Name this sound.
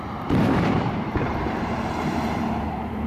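fireworks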